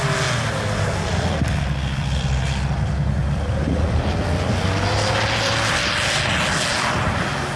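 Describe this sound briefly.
A Ford F-150's twin-turbo EcoBoost V6 is worked hard as the truck spins donuts in snow, its engine note mixed with a hiss of spinning tyres and spraying snow.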